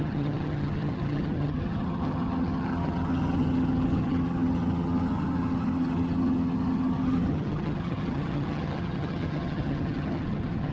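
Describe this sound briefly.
Harley-Davidson Street Glide's V-twin engine running at road speed under a steady rush of wind noise.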